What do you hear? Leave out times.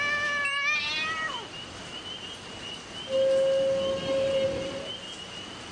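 A run of different animal calls, one after another with short breaks.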